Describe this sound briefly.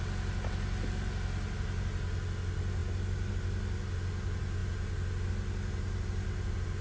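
A 2013 Honda Accord's four-cylinder engine idling steadily, heard from inside the cabin.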